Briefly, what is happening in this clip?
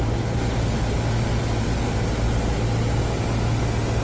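Cessna 172's engine and propeller droning steadily, heard from inside the cabin during the landing approach.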